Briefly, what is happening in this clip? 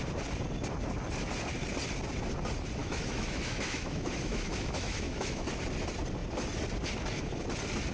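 Passenger train coach running at speed across a river bridge, heard from its open doorway. The wheels rumble steadily on the rails, with irregular clicks at the rail joints.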